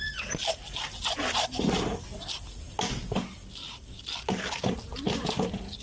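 Knife scraping the scales off a whole red tilapia: irregular rasping strokes with sharp clicks, the sharpest about three seconds in.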